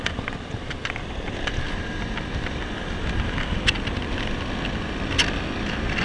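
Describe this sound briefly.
Small scooter engines running on the move.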